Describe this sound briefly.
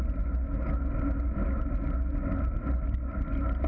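Steady wind and road rumble on the microphone of a bike-mounted action camera while riding, loud and heavy in the low end, with a steady hum over it.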